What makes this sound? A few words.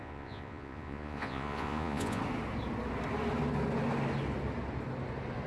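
car engine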